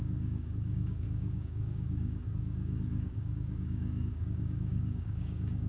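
A steady, low rumble of a running engine, even in pitch throughout.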